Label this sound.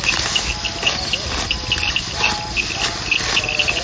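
cricket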